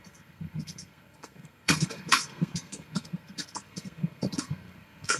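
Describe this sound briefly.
Newborn kittens suckling at their mother cat: soft, irregular smacking and clicking.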